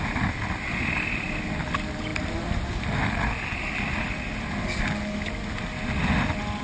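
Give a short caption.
Sea kayak being paddled through light chop: paddle blades dipping and the water sloshing against the hull, over a low rumble of wind on the microphone.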